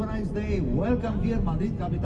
Madrid, subway, line - man sining new york, new york
one of many subway performers entertaining passengers with frank sinatra's "new york, new york".
30 November 2014, 12:15